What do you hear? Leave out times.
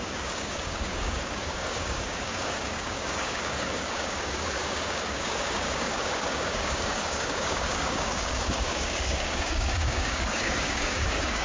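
Fremont River flowing over its bed: a steady rush of water.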